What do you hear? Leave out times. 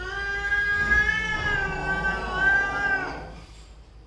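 Domestic cat yowling at another cat in a standoff.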